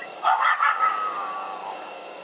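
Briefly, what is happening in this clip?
Coyote vocals blown on a predator call to draw a reply from coyotes: scattered yips and short barks.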